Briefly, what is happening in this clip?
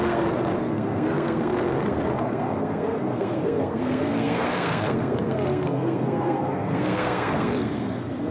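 Methanol-burning sprint car engines running hard on a dirt oval.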